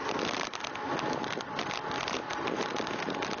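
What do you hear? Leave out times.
Ride noise picked up by a camera clamped to a bicycle: a continuous rush of wind and tyres on the road, full of small rattling clicks and knocks from the mount shaking over the bumps.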